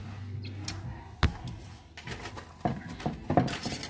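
A string of small hard clicks and taps on a work table: one sharp click about one and a half seconds in, then a quicker run of light taps over the last two seconds.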